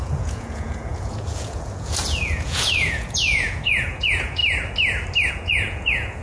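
A songbird singing a string of clear downslurred whistles: a few spaced notes, then a quick run of about seven, roughly three a second.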